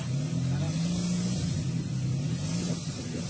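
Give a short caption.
Microvan engine running at low revs as the van reverses slowly, its pitch rising and falling a little as the throttle is eased on and off.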